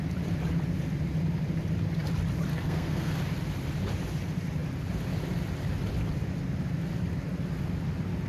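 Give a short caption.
Steady low drone of motorboat engines as a line of powerboats cruises past, over choppy water and wind buffeting the microphone.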